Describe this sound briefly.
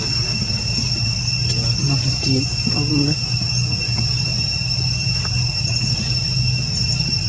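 Insects singing in a steady, high-pitched drone that never breaks, over a low background rumble.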